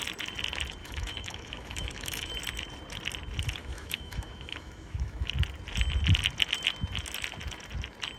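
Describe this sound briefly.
Bicycle rolling over a rough, cracked, grit-strewn concrete farm track: tyres crunching on loose grit and the bike rattling, with dense rapid clicks and occasional low thuds from bumps.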